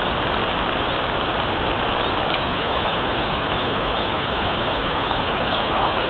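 Steady hiss from a trail camera's built-in microphone, with a few faint short ticks or chirps over it.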